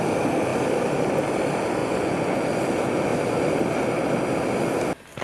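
Screw-on canister gas backpacking stove burning under a lidded pot: a steady roar that cuts off suddenly about four and a half seconds in. Then a few footsteps on a dirt trail.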